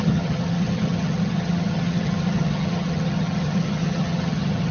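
An engine idling steadily with a low, even hum. There is a brief low bump just after the start.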